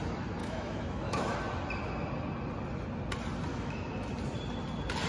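Badminton rally: sharp racket strikes on the shuttlecock every one to two seconds, two in quick succession near the end, with brief high squeaks of shoes on the court floor over a steady background hum.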